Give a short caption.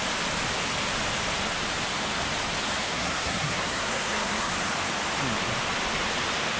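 Steady rushing of a mountain stream, an even noise so constant that it can pass for rain falling all night.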